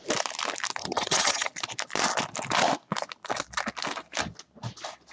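Foil wrapper of a basketball trading-card pack crinkling and crackling in rapid, irregular bursts as it is torn open and the cards are pulled out, thinning out near the end.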